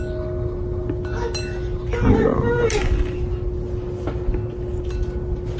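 Small clicks and clinks of wires and alligator clips being handled on a wiring board, with one sharp click about three seconds in, over a steady faint hum.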